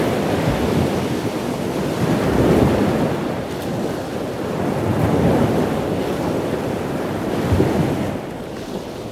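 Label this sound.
ocean waves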